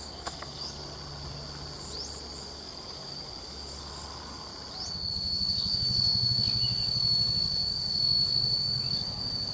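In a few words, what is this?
insect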